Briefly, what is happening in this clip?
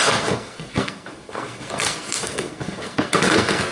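Kitchen knife cutting open a cardboard box along its top seam, heard as a series of scratchy scrapes and sharp clicks as the blade and hands work the cardboard.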